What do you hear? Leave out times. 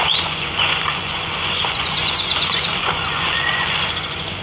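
Several small birds chirping and twittering.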